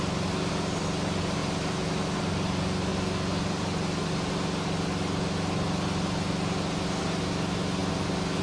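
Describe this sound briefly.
Cessna 150's four-cylinder Continental O-200 engine and propeller droning steadily in flight, heard from inside the small cabin, with an even low hum that does not change.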